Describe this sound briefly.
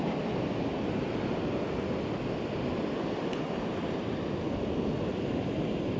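Ocean surf breaking and washing over shallow sand, a steady rushing, with some wind on the microphone.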